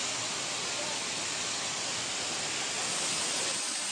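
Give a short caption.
Monsoon-swollen waterfall: a steady rush of fast-flowing, muddy water pouring over rock ledges.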